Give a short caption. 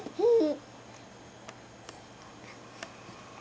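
Infant cooing.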